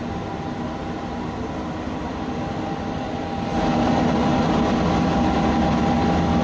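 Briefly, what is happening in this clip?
Truck and pickup engines labouring up a steep climb, with motorcycles passing, heard as several separate clips that change abruptly.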